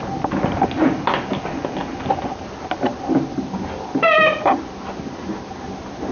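Fox terrier puppies shifting about in their basket, with small scratches and knocks from paws and bedding, then one short high-pitched puppy yelp about three and a half seconds in, followed at once by a brief second squeak.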